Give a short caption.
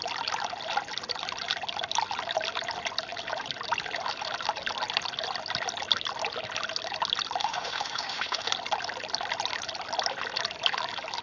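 Shallow water trickling steadily over a stony bed: a continuous babble of many small gurgles and splashes with no pauses.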